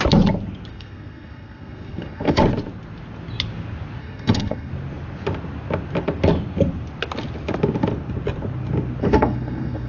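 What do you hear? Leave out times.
Irregular clicks, taps and light rattles of wires and metal parts of a 240-volt outlet being handled and pushed into place.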